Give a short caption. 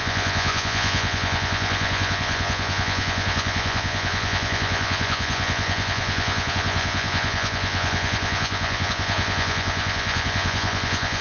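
Small portable generator's single-cylinder engine running steadily on HHO (electrolyzer hydrogen-oxygen gas) with the choke wide open.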